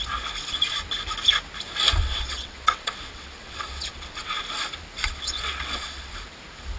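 Canoe scraping, rubbing and knocking in the shallows at the river's edge: scattered short scrapes, with dull thuds about a third of the way in and again near the end.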